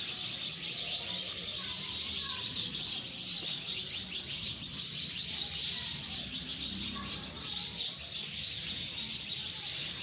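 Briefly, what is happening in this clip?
Birds chirping over a steady high hiss of outdoor ambience.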